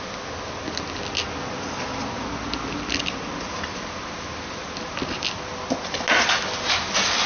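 Small brass screws clicking against a metal lid and gland insert as they are handled and set into their holes: scattered light clicks, the sharpest about two-thirds of the way through.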